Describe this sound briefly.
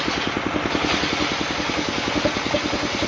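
Single-cylinder diesel engine driving a circular sawmill, running steadily with a rapid, even chugging. A faint hiss.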